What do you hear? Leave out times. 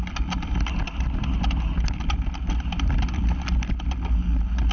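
Mountain bike ridden fast down a rough forest trail, heard from a camera mounted on the bike: a steady wind rumble on the microphone with frequent clicks and rattles as the bike jolts over bumps.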